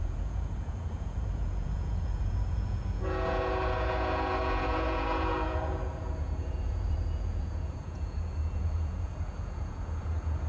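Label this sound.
train horn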